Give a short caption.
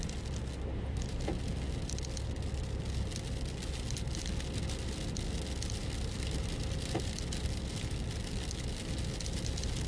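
Steady road and engine noise heard inside a car cabin, with tyres running on a wet road, and scattered ticks of raindrops hitting the windscreen.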